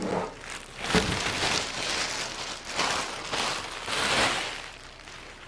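Thin clear plastic bag crinkling and rustling as it is pulled off a resin 3D printer and bunched up, with a dull thump about half a second in.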